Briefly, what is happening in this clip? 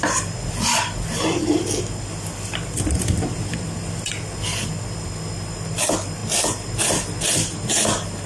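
Kitchen knife chopping an onion on a wooden chopping board. A few scattered taps come first.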